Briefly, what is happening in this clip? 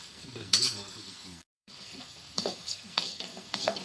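A metal spatula scrapes and knocks against a metal pan as a thick, dry mixture of ground fresh coconut and condensed milk is stirred and roasted.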